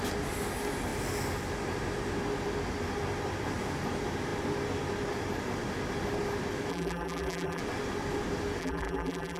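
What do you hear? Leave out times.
A train running steadily along the track, an even rumble of wheels on rail under a constant hum.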